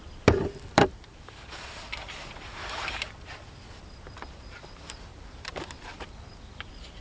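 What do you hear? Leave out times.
Camp gear being handled in the back of an SUV.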